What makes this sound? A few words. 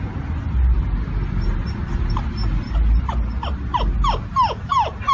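dog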